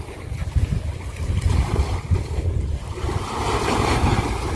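Wind rumbling on the microphone over small waves washing against shoreline rocks. A louder wash of water swells about three seconds in and fades near the end.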